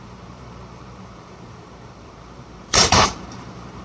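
A slingshot shot about three seconds in: the .8 flat bands snap as an 11 mm steel ball is released, and a second sharp crack follows about a quarter second later. The shot missed the spinner target, and the ball sounded like it went through the catch box.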